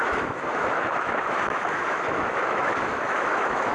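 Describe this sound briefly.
River water rushing over shallow rapids around a K1 racing kayak, with the splash of paddle strokes and wind on the microphone.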